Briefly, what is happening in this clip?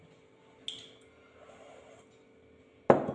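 Tableware handled at a meal table.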